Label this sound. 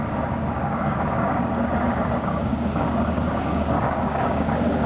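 truck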